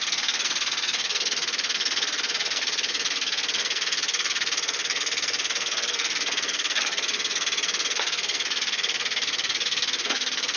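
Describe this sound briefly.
Air-over-hydraulic pump of an 8-ton long-ram jack running steadily, a continuous hiss with a faint hum, as it pumps the ram up under air power.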